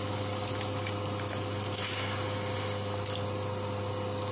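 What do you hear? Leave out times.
Stock simmering in an enamelled cast-iron casserole pot while a wooden spoon stirs through the beef and vegetables.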